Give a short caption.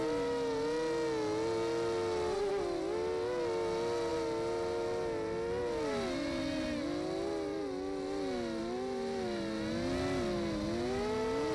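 Brushless motors and propellers of a Lumenier 250 racing quadcopter whining loudly, picked up by the camera on the quad itself. The pitch rises and falls continually with throttle as it flies.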